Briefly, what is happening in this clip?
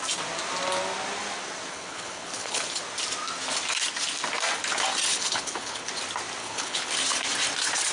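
Dripping water and small clinks and splashes as aluminium moka pot parts are handled in a wet plastic tub.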